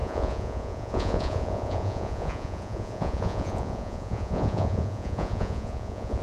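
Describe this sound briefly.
Interior running noise of a former Tokyu 5000-series electric railcar: a steady low rumble with irregular clicks and knocks of the wheels and car body over the track.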